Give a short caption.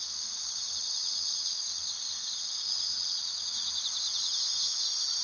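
Night chorus of autumn insects.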